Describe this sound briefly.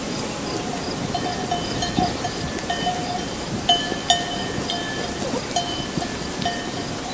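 Grazing sheep flock.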